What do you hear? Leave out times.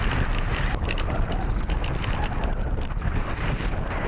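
Loud, steady airflow buffeting the microphone of a camera riding on a gliding RC sailplane, with a heavy low rumble.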